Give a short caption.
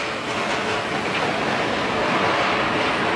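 Loud, steady hissing noise of machinery on a hot-dip galvanizing plant floor.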